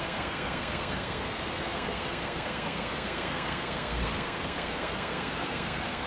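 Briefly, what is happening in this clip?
Steady rush of a rocky mountain creek running over stones, with a couple of faint knocks.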